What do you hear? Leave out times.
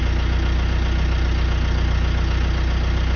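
Safari jeep engine running, heard from inside the vehicle.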